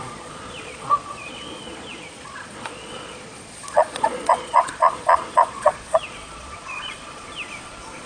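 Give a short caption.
Turkey yelps.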